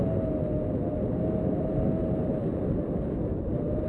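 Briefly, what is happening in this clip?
Wind rushing over the action camera's microphone in paraglider flight, a loud, steady rumble, with a faint tone under it that wavers slightly in pitch.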